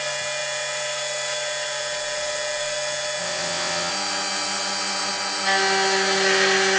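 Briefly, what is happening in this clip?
Small metal lathe running while a cutting tool turns down a steel shaft, with a steady motor whine and cutting noise.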